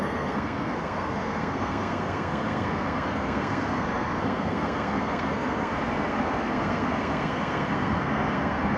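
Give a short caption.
Jet engines of an Airbus A320-family airliner running on the runway, heard from a distance as a steady rushing noise.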